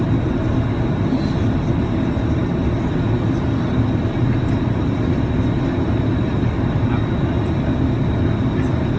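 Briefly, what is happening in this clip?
Airliner cabin noise during descent: the steady low drone of the jet engines and airflow heard from inside the passenger cabin, with a faint steady high whine above it.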